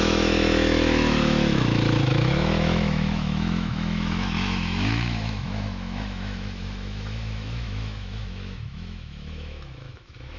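Dirt bike engine running with changing revs: the pitch drops about one and a half seconds in and picks back up, then the engine grows quieter over the second half.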